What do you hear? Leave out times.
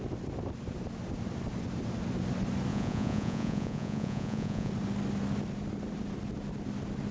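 Inboard engine of a Tige wakeboard boat under load, towing a rider up and along.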